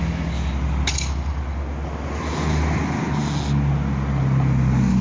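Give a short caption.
Street traffic.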